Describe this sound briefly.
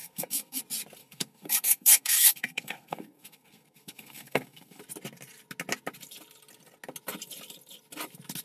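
Steel notched trowel scraping and spreading thin-set mortar, in quick repeated strokes, combing the mortar bed for a large porcelain floor tile.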